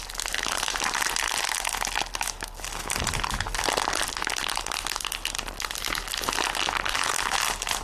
Bones crunch human bone 4
the sound of someone's bones getting chrunch